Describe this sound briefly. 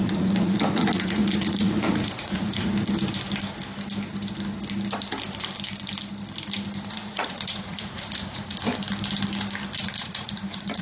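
Hot oil sizzling and crackling in a small tadka pan on a gas burner as chana dal and urad dal fry with mustard seeds, curry leaves and a dried red chilli: the tempering for coconut chutney. A steady low hum runs underneath.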